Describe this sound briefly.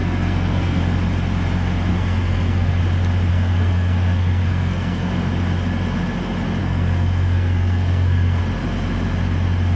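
Underfloor diesel engines of a Northern class 195 diesel multiple unit running with a steady low drone that barely changes in pitch.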